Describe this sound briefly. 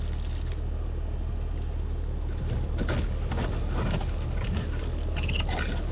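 A steady low mechanical hum.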